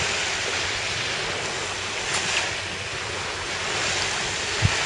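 Small waves washing onto a sandy beach: a steady surf hiss. A short low thump comes near the end.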